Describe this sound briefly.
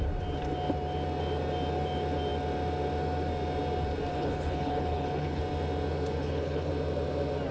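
Volvo excavator's diesel engine running steadily, heard from inside the cab, with a steady whine over the engine note.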